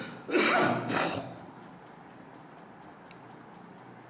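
A man coughing, a short run of harsh coughs in the first second and a half, then only faint room hiss.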